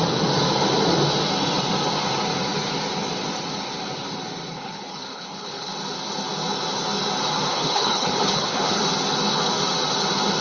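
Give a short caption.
BR Standard 4 class 2-6-4T steam tank locomotive and its train running into a station and slowing, with squeals that fall in pitch as it slows.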